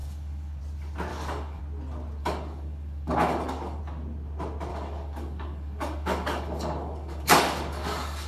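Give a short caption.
Portable sheet-metal brake bending aluminium trim coil: a string of sharp metal clanks and short scrapes as the brake is clamped and swung and the sheet is moved.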